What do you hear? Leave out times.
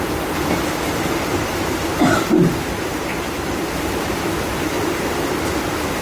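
Rain falling steadily, a constant hiss.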